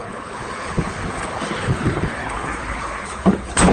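Crank-down window on a Polaris Ranger hard-cab door being wound: a steady scraping rub of the glass in its run with a few light clicks, then one sharp knock near the end.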